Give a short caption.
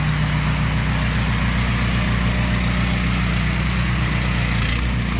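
AGT Industrial QH13R mini excavator's engine running while its hydraulic boom, arm and bucket are worked.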